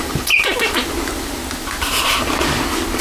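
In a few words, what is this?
gosling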